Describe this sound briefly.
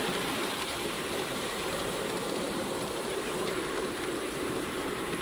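Miniature ride-on railway train rolling along its narrow-gauge track, a steady rumble of the running train.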